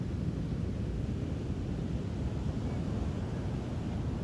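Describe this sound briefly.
Sea waves breaking on a beach.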